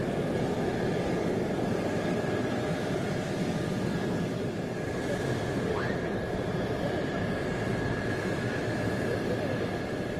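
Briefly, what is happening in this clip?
Fighter jet engines running on the flight line.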